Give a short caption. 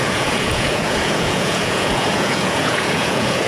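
Shallow, rocky river rushing and splashing over stones in a small rapid, heard close to the water: a steady, even wash of white water.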